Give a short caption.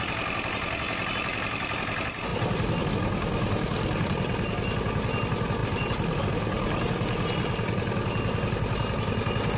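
Street sugarcane juice machine running steadily as its steel rollers crush cane.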